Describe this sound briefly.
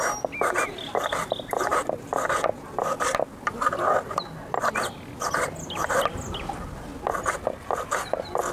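Kitchen knife cutting a tomato on a wooden board, the blade striking the board in many quick, irregular taps, with a dog giving repeated short calls throughout.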